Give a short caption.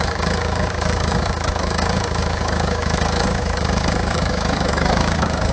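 Four-cylinder engine of a 1955 Fordson County crawler tractor running steadily at low revs while the crawler is driven slowly.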